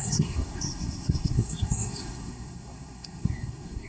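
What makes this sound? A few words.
fishing pole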